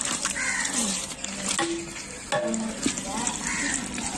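Ladle stirring and scraping chicken and masala gravy frying in a large pot, with a steady sizzle. Two sharp knocks, probably the ladle striking the pot, come a little over one and a half and two and a half seconds in.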